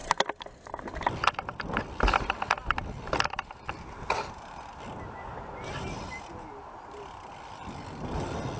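A GoPro's plastic housing rattling and clicking on its mount while a BMX bike rolls over concrete and ramps, with tyre rumble and wind noise underneath. The clicking is dense in the first half and the rolling noise is steadier after that.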